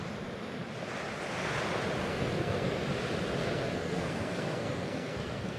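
Sea waves washing onto the shore, a steady rushing that swells about one and a half seconds in and eases a little toward the end, with some wind on the microphone.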